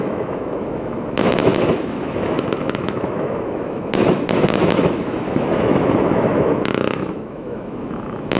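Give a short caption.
120-shot, 1-inch fireworks cake (EC085 "Liverpool") firing.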